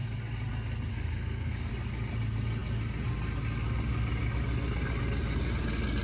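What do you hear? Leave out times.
Chevrolet first-generation Camaro SS V8 running at low revs as the car pulls out and drives past.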